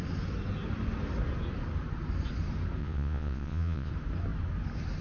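Outdoor street ambience: a steady low rumble with a faint hiss above it.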